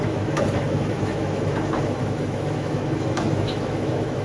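A metal spoon clinking against a saucepan as a pot of greens and pork broth is stirred: a few light, separate clicks over a steady low hum.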